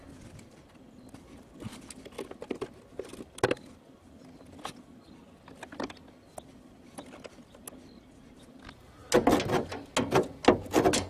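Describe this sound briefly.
Hand tools clicking and clattering on an Onan generator's carburetor.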